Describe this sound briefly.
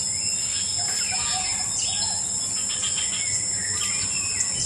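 Forest ambience: a steady high-pitched insect drone with a thinner steady tone just below it, and many short bird chirps and calls scattered throughout.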